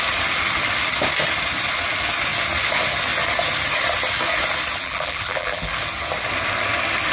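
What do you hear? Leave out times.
Halwa sizzling and bubbling steadily in a hot aluminium karahi while it is stirred with a spatula, with a couple of brief clicks.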